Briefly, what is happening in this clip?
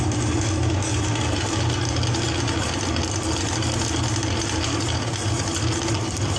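Electric meat grinder running steadily with its hopper empty, the motor and auger giving an even hum.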